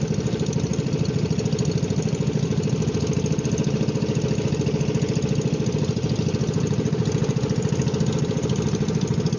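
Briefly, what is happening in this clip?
Engine of a motorized outrigger boat (bangka) running steadily while under way, with a faint hiss above it.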